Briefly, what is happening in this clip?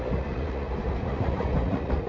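WAP4 electric locomotive's horn sounding as an express train passes on the adjacent track.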